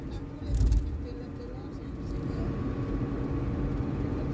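A car driving at speed: steady road and engine noise with a faint hum. A short heavy thump comes about a second in.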